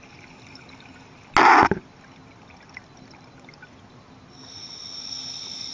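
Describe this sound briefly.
Scuba diver breathing through a regulator: two long hissing inhalations through the demand valve, a breath cycle apart.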